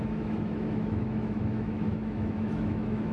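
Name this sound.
machine hum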